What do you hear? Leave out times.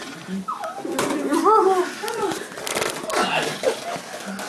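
Several people's voices in a small room making wordless calls and exclamations.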